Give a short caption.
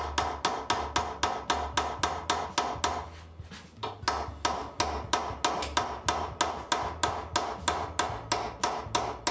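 Hammer tapping a cape chisel in a quick, steady rhythm of light blows, chipping a round-bottomed groove into a steel bar; each blow rings sharply off the metal.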